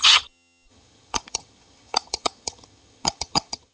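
A short burst of noise right at the start, then about a dozen small, sharp clicks at uneven intervals over a faint room hiss.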